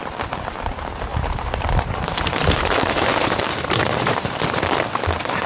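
Steady rain pattering on tent and tarp fabric, many individual drops ticking. About one and a half seconds in it turns louder and sharper.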